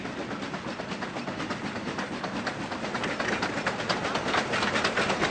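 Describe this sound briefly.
C2 narrow-gauge steam locomotive approaching with its train and passing close by, its running gear and wagons clattering over the rails.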